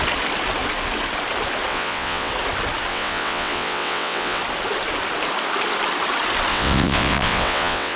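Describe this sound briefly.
Small mountain stream running steadily over rocks, with a few low, short thumps scattered through it.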